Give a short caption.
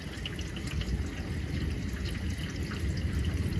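Steady rain falling.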